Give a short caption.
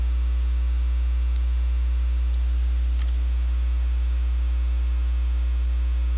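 Steady low electrical mains hum with a faint hiss, broken by a couple of faint clicks.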